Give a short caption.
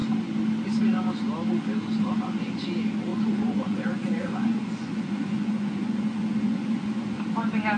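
Steady cabin drone of a Boeing 777-300ER taxiing with its engines at idle, a constant low hum under a wash of noise, with faint voices in the cabin.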